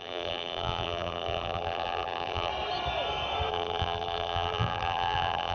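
A basketball being dribbled on a hardwood court, a run of short low thuds, over the steady noise of a crowd in an indoor arena.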